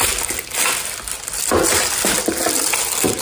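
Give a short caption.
Plastic packaging crinkling and rustling as new plastic pet-feeder bowls and tray are unwrapped, with light clicks of plastic parts.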